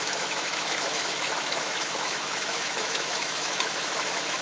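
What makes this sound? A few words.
water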